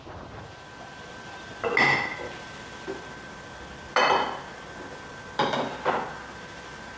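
Ceramic bowls and plates clinking as they are handled and set down on a wooden table: four separate clinks with a short ring, about one and a half seconds in, near the middle, and twice close together soon after.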